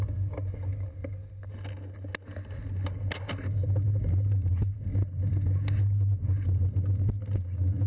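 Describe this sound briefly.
Steady, loud low rumble of wind and road vibration picked up by a seat-post-mounted GoPro in its housing while the bicycle rolls along a concrete path.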